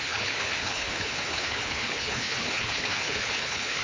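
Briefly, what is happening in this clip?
Water spilling over the crest of a small concrete stream check dam and falling in a thin sheet, a steady rushing noise heard close up.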